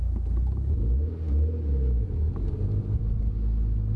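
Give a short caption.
Mitsubishi Lancer Evo X's turbocharged four-cylinder engine heard from inside the cabin through its aftermarket Turbo XS exhaust. It drones at low revs.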